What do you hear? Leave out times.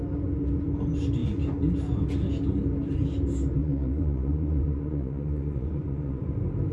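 Inside a moving regional passenger train: a steady rumble of wheels on the track with a constant drone from the train's drive.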